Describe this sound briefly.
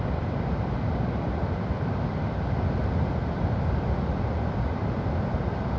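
Pacific Ocean surf breaking and washing onto a sandy beach: a steady, unbroken rush of noise, heaviest in the low end.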